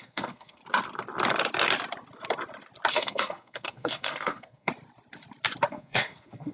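Cardboard box packaging being rustled, crinkled and torn in irregular bursts as toy crossbow parts are pulled out of it, with a sharp knock about six seconds in.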